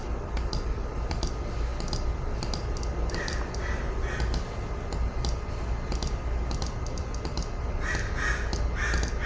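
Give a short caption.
Computer mouse buttons clicking, many short unevenly spaced clicks, as pattern cells are coloured in one by one, over a low steady hum.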